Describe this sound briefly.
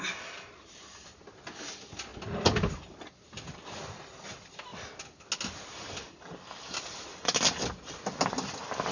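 Scattered clicks, knocks and rustling as someone moves about and handles things inside a Toyota Hiace camper van.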